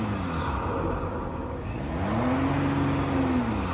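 The 3.0-litre V6 turbo-diesel (EcoDiesel) engine of a 2018 Jeep Grand Cherokee, fitted with an Injen aftermarket intake, revved while standing. The engine speed drops back from one rev about a second in, then climbs, holds and falls again near the end, with a rushing sound over the engine note.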